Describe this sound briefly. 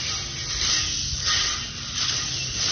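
Battery-powered weed eater fitted with a cutting blade running, its electric motor humming steadily with a wavering pitch, and repeated short swishes as it cuts through grass.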